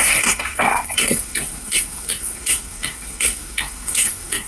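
Car's turn-signal flasher clicking steadily, a little under three faint clicks a second.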